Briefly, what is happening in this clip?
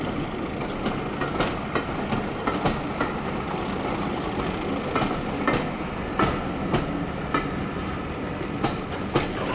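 Railway passenger coaches rolling slowly past, their wheels clacking over rail joints in a loose, repeated rhythm over a steady rumble.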